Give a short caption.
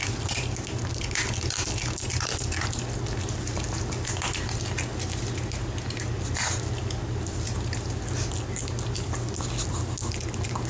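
Maltese dog biting and crunching hard homemade sweet potato cookies.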